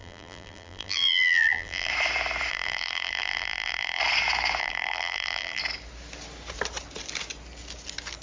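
Kitten birthday card's sound chip plays a single meow falling in pitch about a second in, then a recorded purr lasting about four seconds.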